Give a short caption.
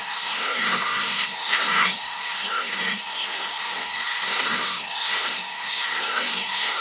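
Wood lathe running with a turning tool cutting the spinning wood.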